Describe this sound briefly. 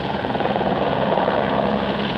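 Eurocopter AS350 Écureuil helicopter's rotor and turbine running steadily as it flies past and comes in to land, slowly growing louder.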